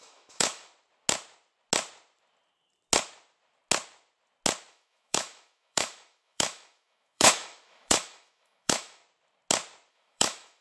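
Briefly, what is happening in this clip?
Chiappa PAK-9 9mm pistol with a linear compensator fired semi-automatically.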